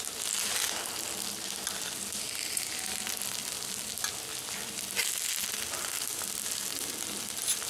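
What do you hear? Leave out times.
Fried rice sizzling on a hot teppan griddle, stirred and scraped with a metal spatula, with frequent short scrapes over the steady sizzle.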